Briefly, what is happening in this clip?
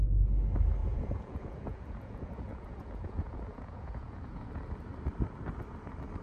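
Car cabin noise on the move.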